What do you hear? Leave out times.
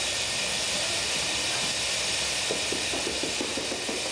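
Gas burners of glassworking furnaces and a glory hole running with a steady, loud rushing hiss.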